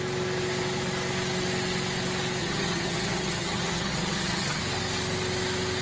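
Carpet extractor's vacuum motors running steadily while a stainless extraction wand pulls hot water out of a wool rug: a loud, even rushing noise with a constant hum.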